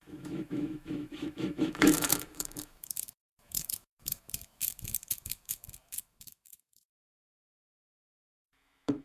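Tiny Neoballs neodymium magnet spheres clicking and rattling against each other. A dense clatter for the first few seconds gives way to a run of separate sharp clicks that thin out, with one more click near the end.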